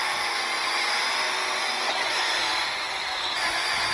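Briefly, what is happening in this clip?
A handheld corded electric power tool running continuously while working on a bare Caterpillar 1693 engine block.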